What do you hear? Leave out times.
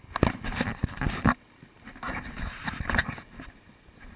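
Handling noise from a GoPro action camera being carried through grass and brush.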